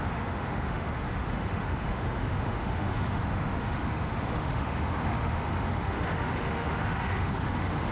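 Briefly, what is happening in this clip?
Steady low rumble of city traffic.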